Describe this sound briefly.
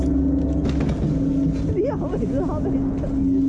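Chairlift drive machinery at the loading station, giving a steady, loud hum.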